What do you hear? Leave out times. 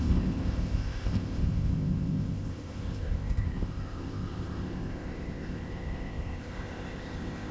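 Lamborghini Gallardo Super Trofeo's V10 engine heard from inside the cabin, rumbling at low revs.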